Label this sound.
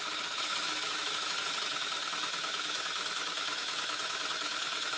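LEGO engine model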